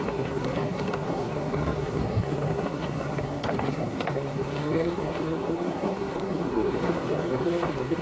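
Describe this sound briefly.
Vehicle engine running steadily, heard from inside a car cabin following a motor grader on a gravel road.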